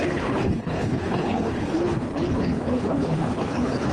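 Engine of a river boat running steadily under way, with indistinct voices talking over it.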